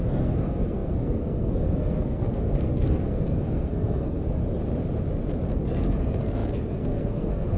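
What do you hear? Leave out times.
Wind buffeting the microphone of a camera on a moving electric bike, a steady low rumble of wind and road noise, with a few faint clicks or rattles.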